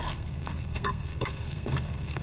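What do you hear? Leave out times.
A metal spoon stirring and scraping a gritty chili spice mix in a small bowl.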